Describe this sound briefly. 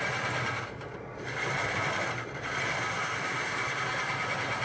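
Bowl gouge cutting into a large maple blank spinning on a wood lathe at about 400 RPM, end grain, a continuous rapid rhythmic scraping with shavings spraying off the tool.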